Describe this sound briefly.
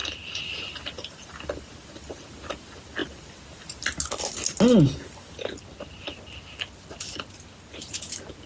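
Close-miked chewing of a pizza slice: soft wet mouth clicks and crunches from chewing crust and toppings.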